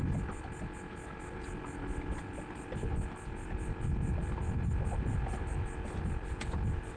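Steady electrical hum with a faint, quick, regular high-pitched ticking over it, and irregular low rumbles.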